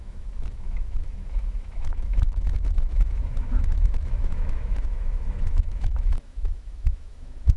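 Downhill mountain bike rolling fast over a rocky dirt trail, heard from a helmet-mounted camera: a deep buffeting rumble of wind on the microphone, with sharp knocks and rattles from the tyres and bike hitting rocks. The rumble drops out briefly about six and a half seconds in.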